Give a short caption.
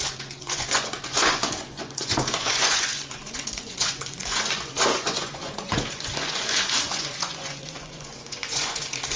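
A stack of paper and chrome baseball trading cards being handled, dealt off one at a time and squared up on a mat. The cards make crinkling, rustling swishes with frequent sharp clicks and taps.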